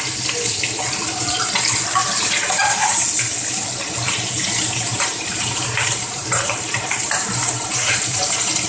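Chicken frying in oil in a pan: a steady hissing sizzle with scattered light clicks and a low hum underneath.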